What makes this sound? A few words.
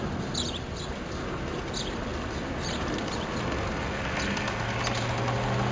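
model train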